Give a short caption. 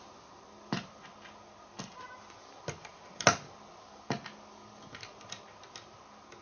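Plastic K'nex connectors and rods clicking and snapping together, with parts knocking on a wooden tabletop: irregular sharp clicks, a handful of louder snaps among many softer ticks.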